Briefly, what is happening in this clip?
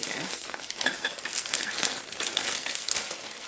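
Crinkling packaging handled close to the microphone, a run of dense crackles.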